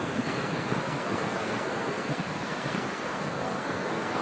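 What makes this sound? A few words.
ocean waves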